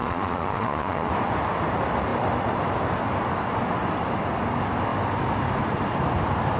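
Steady rush of an Amtrak Northeast Regional passenger train's wheels on the rails as it pulls away down the track, slowly fading.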